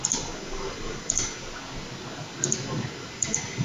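Computer mouse button clicking: short sharp clicks, mostly in close pairs, four times about a second apart, against near-silent room tone.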